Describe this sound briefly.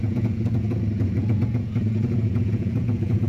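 Drag-race motorcycle engines running at a steady pitch.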